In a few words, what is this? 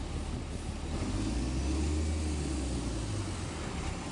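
engine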